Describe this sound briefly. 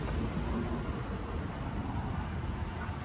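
City street traffic: vehicles driving past in a steady wash of road noise.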